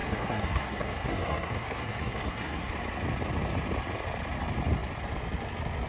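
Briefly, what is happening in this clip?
Caterpillar 12H motor grader's turbocharged six-cylinder diesel engine idling steadily, heard close with the engine compartment open.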